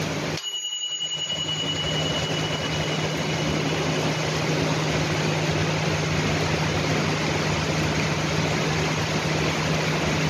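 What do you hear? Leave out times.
Heavy rain pouring down in a steady, dense hiss.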